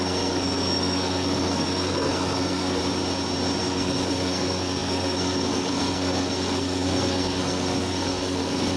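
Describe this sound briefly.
CNC machining center's spindle running steadily at high speed as a small end mill cuts the helical thread of a metal worm shaft held on a fourth-axis rotary table: a steady mechanical whine with a high, constant tone.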